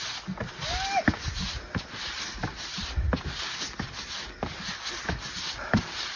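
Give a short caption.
Hiking boots climbing wooden trail stairs: irregular knocks and thuds of footfalls on the timber treads.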